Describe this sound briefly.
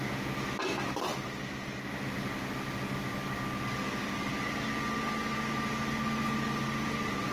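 Steady mechanical hum of kitchen ventilation running.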